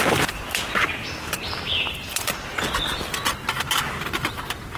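Dry dead fir branches set down on leaf litter with a brief rustling clatter, then a sharp snap just under a second in. After that come a few light clicks and short scrapes as the folding titanium Bushbox wood stove is handled.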